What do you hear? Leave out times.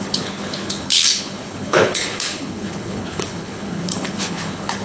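Cardboard phone box handled and slid open by hand: scattered clicks, taps and short scraping rubs.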